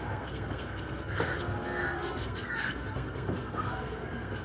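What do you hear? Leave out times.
Outdoor bird calls.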